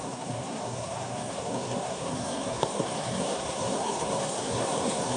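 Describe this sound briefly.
SK-5 Niva combine harvester running while it cuts wheat: a steady engine and machinery drone that grows louder as the combine comes close.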